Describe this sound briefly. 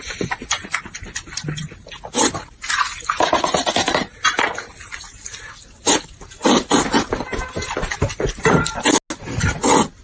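Close-miked eating sounds: noodles slurped and a green pepper bitten and chewed, in irregular loud bursts of slurps and smacks.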